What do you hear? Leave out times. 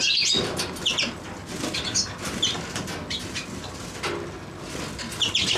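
Small aviary finches, Eurasian siskins among them, giving short high chirps and twitters scattered throughout, with wings fluttering.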